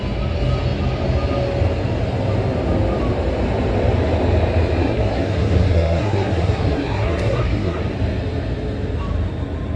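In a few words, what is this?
vehicle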